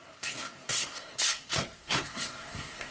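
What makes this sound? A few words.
footsteps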